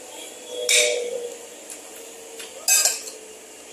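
Metal spoon clinking against a plate twice, about two seconds apart, as food is scooped up.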